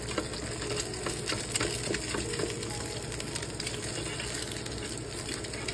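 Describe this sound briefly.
Egg frying in oil in a small pan, a steady sizzle with many small crackles, while a slotted turner works around the egg.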